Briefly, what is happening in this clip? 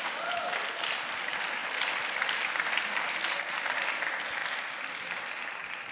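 Audience applauding in a hall.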